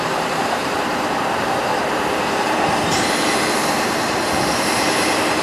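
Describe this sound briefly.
Ford F-550 bucket truck running with its PTO engaged, driving the hydraulics as the aerial boom raises.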